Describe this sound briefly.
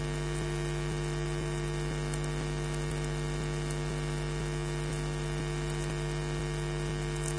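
Steady electrical hum with many evenly spaced overtones under a layer of hiss, with a few faint clicks: interference on a nest webcam's audio feed, with no bird calls heard.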